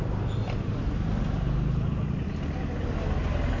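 Steady low rumble of outdoor street noise, with voices in the background.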